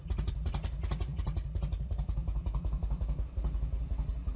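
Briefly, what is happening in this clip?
A 1990 Harley-Davidson Electra Glide Ultra Classic's carbureted Evolution V-twin running at idle, heard close up, soon after a hard start on an old battery.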